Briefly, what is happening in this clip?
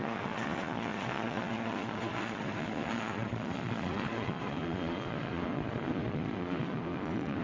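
New York City subway train approaching and pulling into an elevated station, with a steady rumble of steel wheels on the rails.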